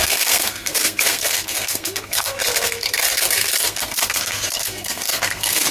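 Small plastic LEGO pieces clicking and rattling against each other as they are picked through and handled, a quick, uneven run of sharp clicks.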